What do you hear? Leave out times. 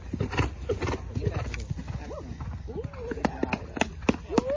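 Wind rumbling on the microphone under low voices and a short laugh.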